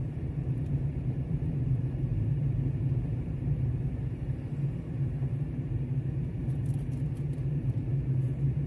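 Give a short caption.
Car driving slowly, its engine and tyre noise heard from inside the cabin as a steady low rumble.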